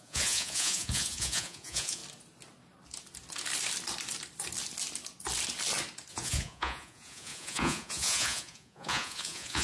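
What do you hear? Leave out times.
A sheet of baking paper crinkling and rustling in irregular strokes as dough is pressed and rolled out on it with a plastic rolling pin.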